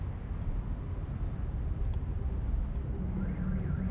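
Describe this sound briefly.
Street traffic with a steady low rumble of wind on the microphone while riding a bicycle.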